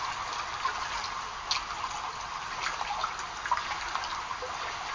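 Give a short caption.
Steady trickling of running water, with faint scattered ticks.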